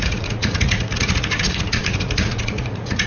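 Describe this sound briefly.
Fast, continuous typing on a custom 60% mechanical keyboard with 67 g Zealios tactile switches and DSA Granite keycaps: a dense run of keystroke clicks that breaks off briefly a few times.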